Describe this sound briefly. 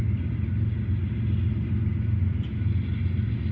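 Diesel locomotives approaching from a distance: a low engine rumble that slowly grows louder.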